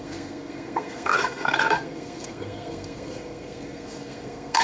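Aluminium cake tin and kitchen utensils being handled, metal clinking: a few light knocks a little under one and a half seconds in, then a louder clatter near the end.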